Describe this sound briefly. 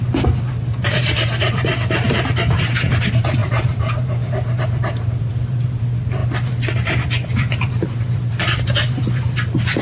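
Five-week-old Keeshond puppies wrestling with their mother: scattered clicks and scuffles of paws and claws on the floor, with two longer stretches of small puppy noises. A steady low hum runs underneath.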